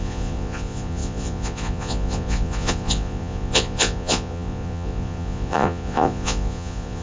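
A run of small light clicks and taps, followed by a few sharper, louder clicks about three and a half seconds in and again about five and a half seconds in.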